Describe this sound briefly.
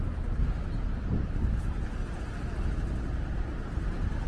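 City street traffic, a steady noise of passing vehicles.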